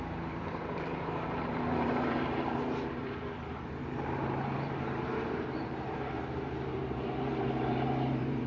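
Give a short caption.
Small helicopter flying overhead: a steady rotor and engine drone that swells and eases as it moves across the sky.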